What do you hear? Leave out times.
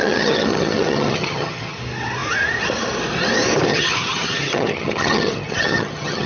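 RC monster truck's motor whining, rising and falling in pitch as the throttle is worked, with a few sharp knocks.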